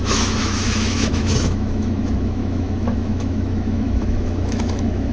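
A plastic torque-wrench case sliding out of a cardboard box: a knock, then about a second and a half of scraping. After that come a few faint handling taps over a steady low hum.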